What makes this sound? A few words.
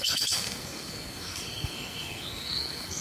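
hard disk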